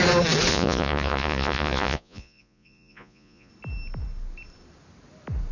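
The motors and propellers of a 5-inch FPV quadcopter whine loudly with shifting pitch, then cut off abruptly about two seconds in as it crashes. After that come short, quiet, high beeps and a few quick falling sweeps.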